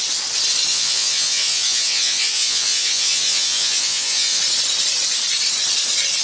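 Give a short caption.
Steady, unbroken hiss of a high-pressure steam jet from a 20-bar steam car washer's spray gun, played along a car's body panels.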